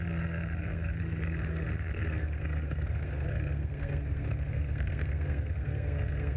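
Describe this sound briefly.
Motorcycle engine pulling away from low speed, rising in pitch.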